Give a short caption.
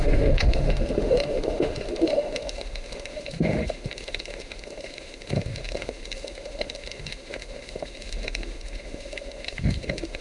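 Underwater sound picked up by a GoPro in its waterproof housing.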